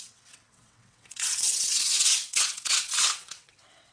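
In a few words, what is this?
adhesive tape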